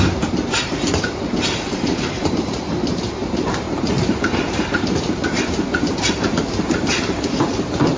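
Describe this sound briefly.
Steady mechanical rumbling and rattling with frequent irregular clicks and knocks, starting suddenly.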